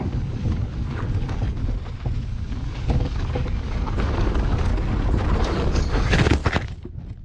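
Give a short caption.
Nami Burn-E electric scooter riding fast on a gravel desert track: heavy wind rumble on the microphone and tyre noise on the gravel.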